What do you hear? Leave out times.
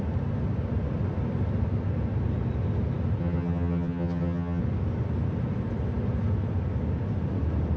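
Steady road and engine noise from a car driving at cruising speed, heard from inside the car.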